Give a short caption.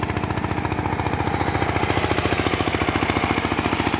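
Small engine of a homemade garden tractor running with a rapid, rattling exhaust beat. It dips in loudness a few times as the throttle and load change.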